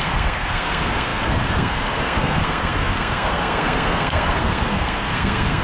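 Wind rushing over the microphone of a moving cyclist's action camera, with a steady low road and traffic rumble underneath. A brief high chirp about four and a half seconds in.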